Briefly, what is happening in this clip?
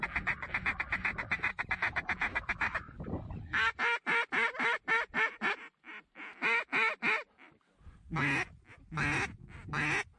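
Mallard duck calls blown in the blind to work birds that are landing.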